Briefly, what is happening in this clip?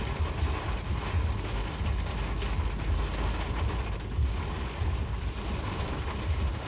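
Heavy rain pelting the roof and glass of a car, heard from inside the cabin: a steady, loud hiss over a deep rumble.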